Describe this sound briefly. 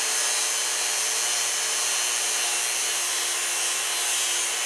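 Angle grinder with a cut-off wheel cutting through a steel knife blank: a steady, loud, hissing grind over the motor's whine.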